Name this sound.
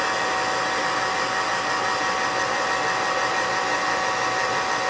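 hair dryer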